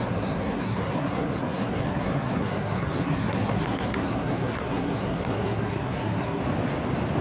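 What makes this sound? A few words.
insect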